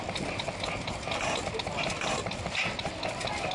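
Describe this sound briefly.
Large vintage horizontal stationary engine with twin flywheels running slowly.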